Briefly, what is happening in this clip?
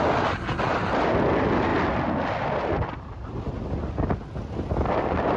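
Wind buffeting the microphone of a moving car in loud gusts, over a steady low rumble of road and engine noise.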